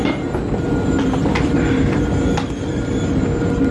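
Airport baggage carousel running with a steady rumble and a faint whine, broken by a few sharp clacks as a hard-shell suitcase is lifted off the belt.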